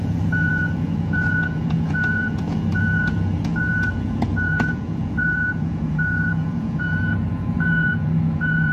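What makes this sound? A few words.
reversing alarm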